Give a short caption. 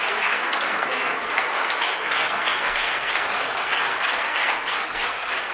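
Audience applauding.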